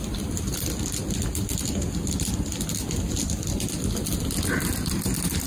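Wood campfire crackling, a dense run of small pops over a steady hiss of burning.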